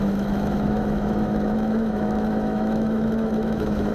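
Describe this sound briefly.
Volvo 940 rally car's engine heard from inside the cabin, pulling hard at high, nearly steady revs. The pitch dips briefly a few times as the driver shifts up or lifts, over a constant rumble of tyres on gravel.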